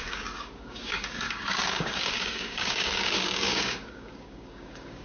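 Painter's tape crinkling as it is handled, then peeled off in two pulls: a short one, then a steady ripping noise about a second long.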